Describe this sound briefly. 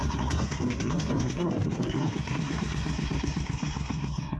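Single-cylinder diesel engine of a homemade Cambodian farm truck running with a rapid, even thumping.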